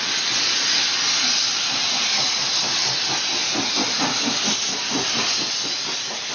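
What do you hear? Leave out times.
NSW C36 class steam locomotive 3642 running past with its train.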